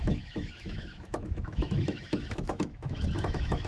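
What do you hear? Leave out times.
Wind and sea water against a small fishing boat, a steady low rumble, with irregular knocks and clicks throughout.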